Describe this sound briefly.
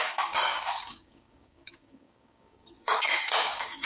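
A spoon scraping and knocking thick ground peanut chutney out of a mixer-grinder jar into a plastic bowl. It comes as irregular short bursts of scraping and clinking, about eight in all, with gaps between them.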